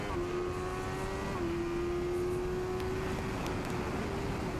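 2008 Yamaha R1 race bike's inline-four engine pulling hard under full throttle, its note climbing steadily and dipping briefly at two quick gear changes, about a third of a second in and about one and a half seconds in. Heavy wind rush on the onboard microphone at speed.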